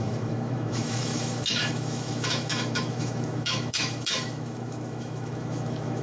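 Metal spatula scraping and clacking against a skillet as a pancake is flipped and pressed, a string of sharp clacks between about one and a half and four and a half seconds in. Before them comes a brief sizzle from the pancake frying in butter.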